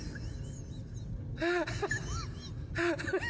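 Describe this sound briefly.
A person's voice in a few short bursts of syllables, over a low steady background hum.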